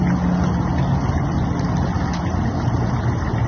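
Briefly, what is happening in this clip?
Water from a newly started pond pump spilling over a flat waterfall stone and splashing into a garden pond, a steady rushing sound with a low hum underneath.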